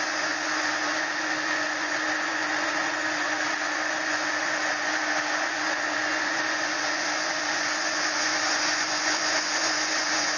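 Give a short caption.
Embossing heat gun running steadily, a continuous blowing whir with a constant hum, as it melts clear embossing powder on a card.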